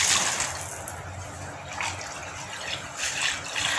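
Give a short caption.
River water trickling and running steadily.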